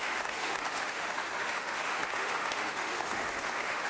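Audience applauding: many hands clapping steadily and densely throughout.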